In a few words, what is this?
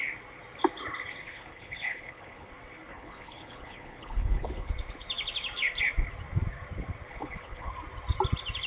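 songbird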